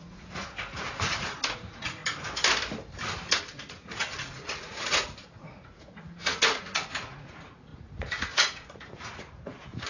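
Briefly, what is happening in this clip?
Aluminium stepladder clanking and rattling as it is moved and set in place, with irregular metal knocks.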